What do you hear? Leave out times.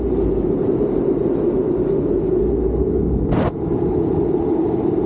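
Street luge wheels rolling at speed on asphalt, a steady loud roar.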